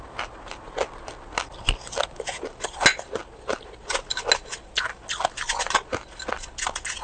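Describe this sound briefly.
Close-miked crunching and chewing of mouthfuls of shaved ice: a dense run of crisp crackling crunches.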